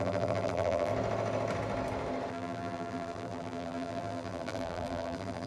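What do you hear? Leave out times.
Milling machine cutting a block of D6 tool steel: the spindle's steady hum under the chatter of the cutter in the steel.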